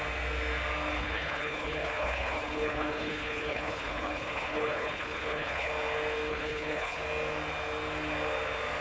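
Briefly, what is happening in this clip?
Electric hand blender running steadily in a steel pot, churning dairy to make butter: a steady motor whine over a noise of the liquid being whisked.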